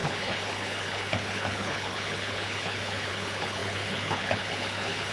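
Numatic Henry canister vacuum cleaner running steadily, a constant motor hum under a hiss of rushing air, with a few faint clicks.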